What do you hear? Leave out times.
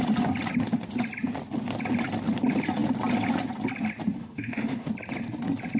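Swamp water splashing and sloshing as a wire fish trap is handled at the side of a canoe, with a few sharper splashes.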